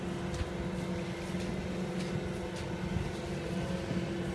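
Tracked rice combine harvester's diesel engine running steadily at constant speed as the machine crawls across a flooded paddy field, a steady even-pitched hum.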